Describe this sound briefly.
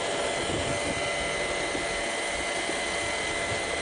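Roomba robot vacuum running, heard from a camera riding on it.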